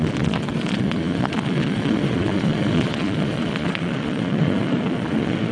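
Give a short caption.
Surf and wind at a rocky shoreline, a steady rushing noise with many small scattered ticks.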